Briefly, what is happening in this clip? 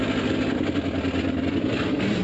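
Jeep Grand Cherokee ZJ's 5.2-litre V8 running hard at high revs, loud, steady and rough with a coarse pulsing beat. The engine is dying and is said to be down to three of its eight cylinders.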